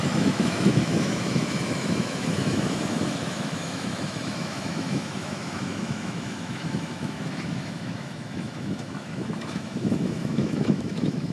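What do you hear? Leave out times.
John Deere 9330 four-wheel-drive tractor running steadily under load as it pulls a field cultivator through tilled soil.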